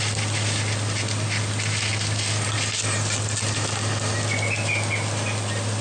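Steady low background hum, with scattered faint small clicks and taps and a few faint high chirps about four and a half seconds in.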